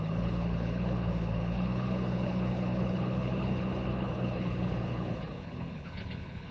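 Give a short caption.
JCB backhoe loader's diesel engine working under load as the machine pushes soil with its front bucket.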